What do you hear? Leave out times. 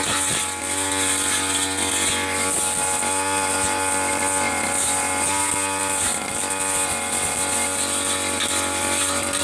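Stihl 3001 two-stroke backpack brush cutter running at high revs, its large metal blade cutting through tall grass. The engine note dips briefly now and then as the blade bites into the growth, with occasional sharp clicks.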